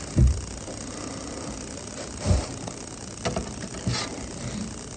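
Handling noise of small model scenery pieces being worked by hand: two dull thuds about two seconds apart, then a few light clicks and a short rustle.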